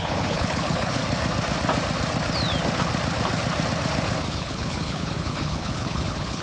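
An engine running steadily at idle, with a short falling chirp about two seconds in; the sound gets slightly quieter about four seconds in.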